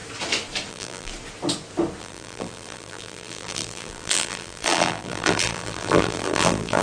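Staple gun fastening a plastic PVC wall panel at its bottom edge: scattered light clicks, then several louder sharp snaps about four and a half seconds in, with plastic panel rattling near the end.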